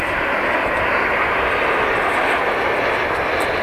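Jet engines of a Jetstar Airbus A320-family airliner landing, heard as a steady rush with a faint high whine as it flies low over the runway just before touchdown.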